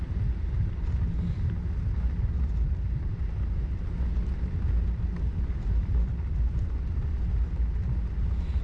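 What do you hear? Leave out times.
Wind from the bicycle's forward motion rumbling steadily on the action camera's microphone, with the ride's rolling noise underneath and a few faint ticks.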